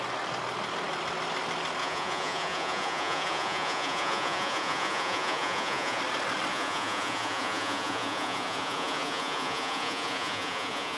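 A road vehicle's engine running steadily close by, a little louder in the middle.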